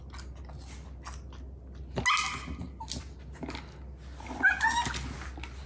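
Dog giving two short, high barks about two and a half seconds apart, demand barks for a treat from its treat-dispensing toy. Faint taps are heard between them.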